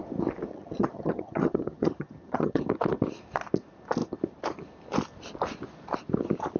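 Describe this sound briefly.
Hiking footsteps crunching on a steep dirt trail with rough steps, irregular and close together as the walker climbs.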